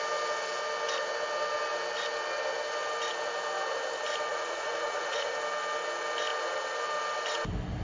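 EinScan SE structured-light 3D scanner running during a capture: a faint steady hum with several steady tones, and a soft tick about once a second.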